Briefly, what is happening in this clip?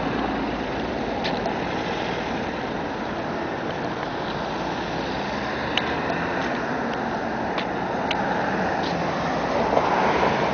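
Road traffic: cars passing on the road beside the path.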